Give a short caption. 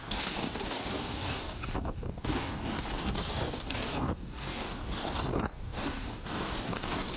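Wind rushing over a rider-worn camera's microphone as a downhill mountain bike is ridden fast over rough dirt trail, mixed with tyre noise and rattling knocks from the bike.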